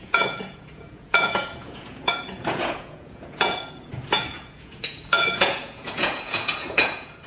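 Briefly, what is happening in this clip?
Kitchen utensils and dishes clinking against glassware.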